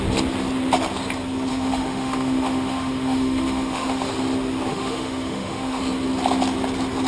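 A steady machine hum, with faint rustling and light scuffs of a paper rag being rubbed over a brake disc.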